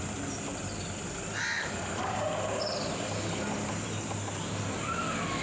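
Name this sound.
bird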